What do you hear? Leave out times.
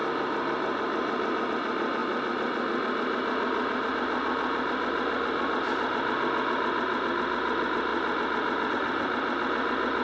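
Radio-controlled scale truck driving, heard from on board: a steady, loud mechanical drone from its drive train.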